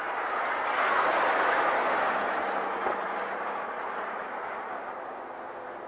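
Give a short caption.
Old open touring car driving past on an early film soundtrack.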